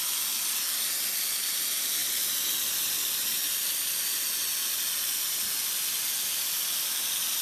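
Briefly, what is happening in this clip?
Belt grinder running.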